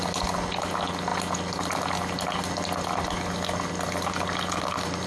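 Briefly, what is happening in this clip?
Keurig K-Cafe single-serve coffee maker brewing a 10-ounce cup: a thin stream of coffee pouring steadily into a glass mug over a steady machine hum, the splashing slowly softening as the mug fills.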